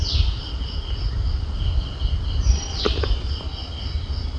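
Insects, crickets or similar, trilling steadily as a high, evenly pulsing chirr. Two short falling chirps come just after the start and about three seconds in, over a low rumble.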